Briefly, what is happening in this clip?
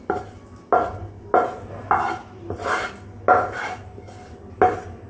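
Wooden spatula scraping and knocking noodles out of a non-stick pan onto a ceramic plate.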